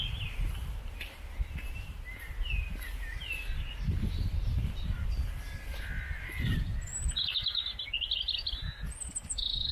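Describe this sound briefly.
Several birds singing and calling, short chirps and trills scattered throughout, over an uneven low rumble.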